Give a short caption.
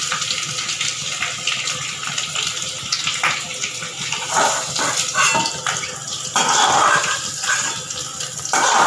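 Steamed potatoes frying in hot mustard oil with turmeric in a metal kadai: a steady sizzle, with a spatula knocking and scraping against the pan as the potatoes are lifted out.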